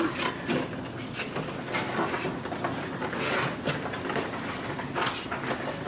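Cardboard packaging being handled: inner box flaps opened and paper packing pulled out, giving soft rustling with a handful of light knocks and taps.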